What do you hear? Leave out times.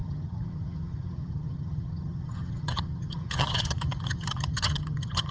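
Road bike rolling along the road: a steady low rumble from the tyres.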